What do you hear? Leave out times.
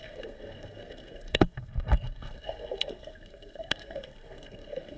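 Water heard from underwater: muffled sloshing and rumbling of moving water with many scattered clicks and knocks.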